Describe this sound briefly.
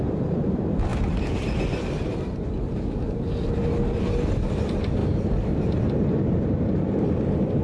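Jet airliner cabin noise during landing: a steady engine and airflow rumble.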